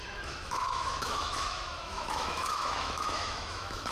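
Pickleball paddles hitting a hard plastic ball during a rally: a series of sharp pops, several within a few seconds.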